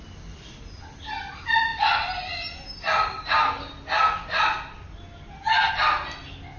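Kitten meowing: a series of short, high meows, about seven of them, between roughly one and a half and six and a half seconds in.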